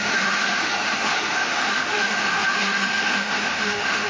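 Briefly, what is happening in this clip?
Electric mixer grinder switching on suddenly and running steadily, grinding onion, tomato, green chilli, ginger and garlic in its steel jar into a masala paste; a low motor hum with a higher whine over it.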